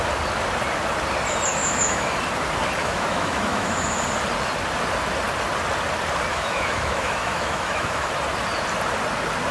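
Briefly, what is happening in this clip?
River water running over rocks, a steady rush. Short, high bird chirps come through a few times.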